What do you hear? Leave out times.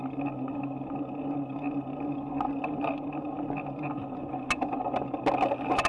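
Steady rolling noise of a bicycle ride picked up by a handlebar-mounted action camera, with small clicks and rattles throughout.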